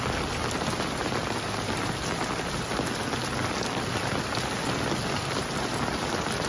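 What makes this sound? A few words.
rain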